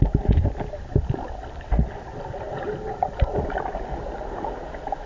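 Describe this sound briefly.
Underwater sound picked up by a snorkeler's camera in the sea.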